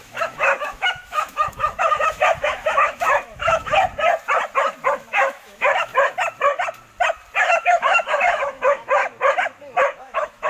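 Pack of hunting dogs barking rapidly and continuously, several barks a second, as they hold a wild boar at bay.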